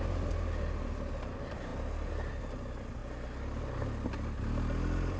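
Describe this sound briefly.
BMW R1250 GS Adventure's boxer-twin engine running while the bike is ridden along a rough dirt track, its pitch rising and falling several times with the throttle. A few sharp clicks come through at intervals.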